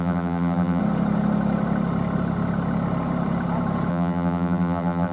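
Kubota B2441 compact tractor's three-cylinder diesel engine running steadily and evenly, with no revving, while the tractor is stuck deep in mud.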